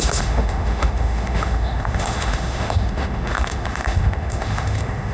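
Footsteps outdoors on leaf-strewn dirt and brush, coming irregularly, with two sharp snaps close together about half a second in.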